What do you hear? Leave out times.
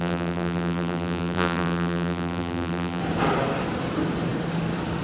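PC400 crawler excavator moving over a ship's steel ramp: a steady heavy engine drone over a grinding rumble.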